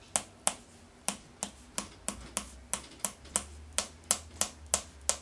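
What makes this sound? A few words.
mallet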